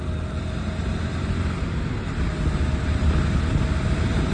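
Motorcycle on the move: steady, muffled engine and wind rumble heard from a phone tucked inside the rider's helmet.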